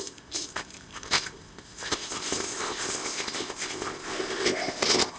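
A few light knocks, then, from about two seconds in, steady rustling and scraping of fabric as hands rummage in a camouflage pouch, with a couple of louder scuffs near the end.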